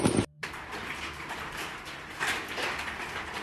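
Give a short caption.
Hailstorm: hail pelting down in a dense, heavy rush.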